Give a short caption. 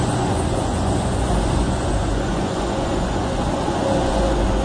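Steady rain noise.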